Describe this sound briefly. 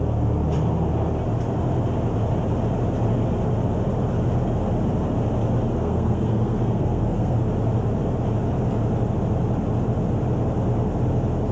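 Ford 8N tractor's four-cylinder flathead engine running steadily at idle.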